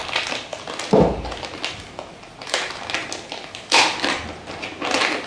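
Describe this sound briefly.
Thin plastic bag crinkling and rustling in irregular bursts as a remote control is unwrapped from it.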